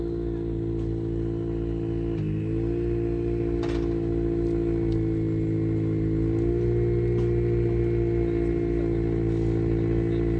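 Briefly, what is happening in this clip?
Citroën DS3 R5 rally car's turbocharged four-cylinder engine idling steadily, its revs stepping up slightly along the way.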